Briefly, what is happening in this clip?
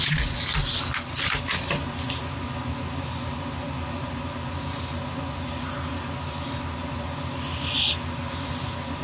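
Pen and hands on drawing paper.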